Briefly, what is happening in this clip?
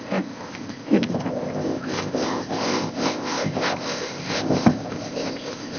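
A sponge scrubbing a fuel-soaked boat seat with soap.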